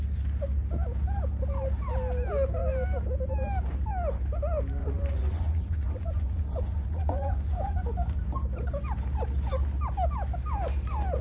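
A litter of eight-week-old American bully puppies whining and whimpering, many short high cries overlapping throughout, over a steady low hum.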